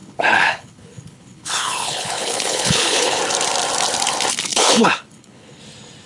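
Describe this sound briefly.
Water from a garden hose splashing into a man's mouth in bursts.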